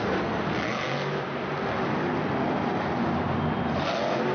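Monster truck's supercharged V8 engine running hard and revving, its pitch rising and falling as the throttle is worked, with several loud noisy surges over a constant din.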